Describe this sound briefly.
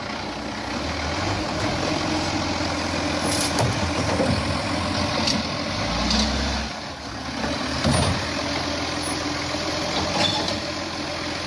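Side-loading garbage truck collecting recycling bins with its automated arm. The diesel engine runs throughout and revs up and down to drive the hydraulics.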